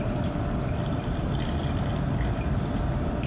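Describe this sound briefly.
Gin poured from a bottle into a cocktail glass over a steady background hum.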